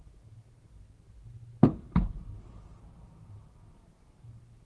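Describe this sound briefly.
Fireworks going off.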